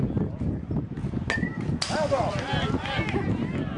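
A metal baseball bat striking a pitched ball: a single sharp crack about one and a half seconds in, with a brief ringing ping after it. Voices of players and spectators shout just after the hit.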